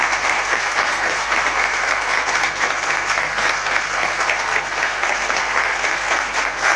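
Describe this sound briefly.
Audience applauding, a dense and steady round of clapping.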